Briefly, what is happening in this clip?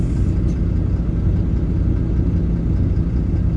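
MAN Lion's City LE city bus heard from inside while driving: a steady engine and drivetrain rumble with road noise.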